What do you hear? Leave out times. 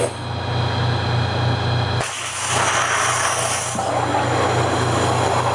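CNC waterjet cutter cutting a plate: a loud, steady rushing hiss of the high-pressure jet over a steady low hum.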